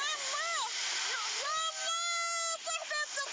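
Rushing floodwater flowing through a street, with a high-pitched voice calling out loudly over it. One call about one and a half seconds in is held on a steady pitch.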